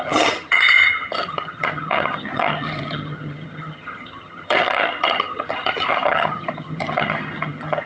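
Metal spoon scraping and tapping in a tin of corn flour and clinking against a small glass bowl, with irregular clinks and scrapes throughout and a ringing clink about a second in. Later the spoon stirs the flour into liquid in the glass bowl.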